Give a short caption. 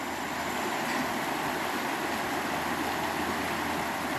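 River rapids rushing over rocks.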